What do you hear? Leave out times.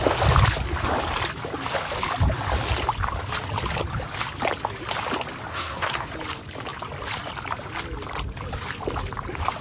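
Footsteps and rustling through wet grass on flooded ground, with faint splashing of water.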